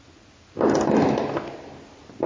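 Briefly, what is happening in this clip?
Repeated hollow metal knocks, each ringing out briefly through a refrigerated semi-trailer's wall, as the nut on a stainless steel screw is tightened from outside.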